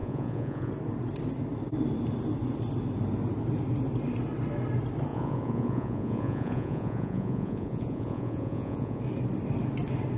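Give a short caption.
Knitting needles clicking lightly against each other as stitches are worked, a scatter of short irregular ticks over a steady low hum.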